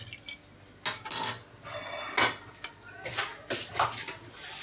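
Kitchen dishes and a utensil clinking: about six sharp clinks against ceramic and glass bowls, the loudest ones a little over a second in and around the middle. Near the end a steady hiss of running water starts.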